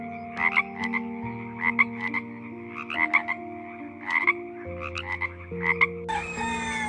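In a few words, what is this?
frog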